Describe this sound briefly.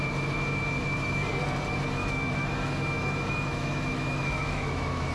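John Deere wheel loader's diesel engine running steadily under load as the bucket pushes snow, with a thin high whine over it.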